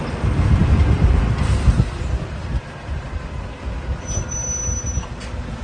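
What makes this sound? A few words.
bus engine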